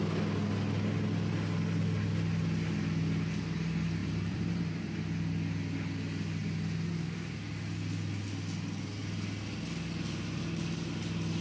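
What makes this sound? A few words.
lawn mower engine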